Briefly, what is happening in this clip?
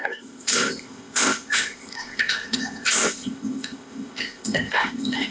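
Close-miked eating sounds: wet lip smacks and mouth clicks from chewing shrimp and sucking sauce off the fingers, in an irregular run of sharp clicks, over a faint steady hum.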